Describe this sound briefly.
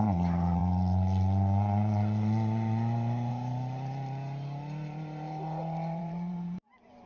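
Rally car engine going by at speed.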